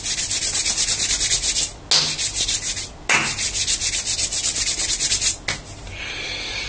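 Rhythmic scratching or rubbing close to the microphone, several strokes a second, broken by two sharp knocks and a smaller click. It gives way to a faint hiss near the end.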